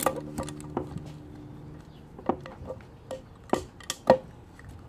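Irregular sharp metallic clicks and taps from handling the valve springs, retainers and keepers on a Chrysler 225 slant six cast-iron cylinder head, about a dozen strikes with the loudest a little past four seconds in.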